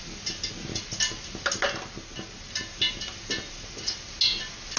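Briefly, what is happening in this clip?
Peanuts frying in oil in a wok over low heat, with a faint steady sizzle, while a metal spatula stirs them, scraping and clicking against the wok over and over.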